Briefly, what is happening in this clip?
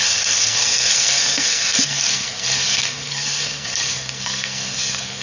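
Onion and carrot strips sizzling in hot oil in a wok while being stirred, with light scrapes and clicks against the pan.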